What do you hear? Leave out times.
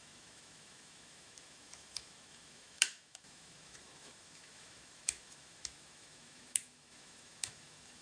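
Lego Technic pins and axles snapping into beams, giving sharp, irregular clicks one at a time.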